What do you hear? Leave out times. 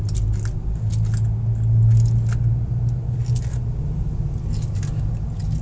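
Wooden push-button puppet toy being worked by hand: as the base is pressed and released, the jointed wooden limbs and beads click and clatter together.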